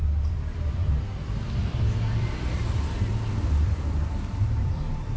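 A car driving past close by on the street; its tyre and engine noise swells in the middle and fades, over a steady low rumble.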